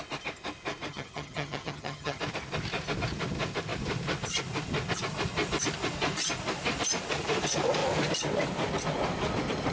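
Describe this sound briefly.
Steam tank locomotive working a train of wooden carriages, its exhaust chuffing steadily as it approaches.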